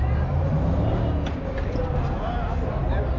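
Chatter of passersby on a busy pedestrian walkway, no words clear, over a steady low rumble of street traffic.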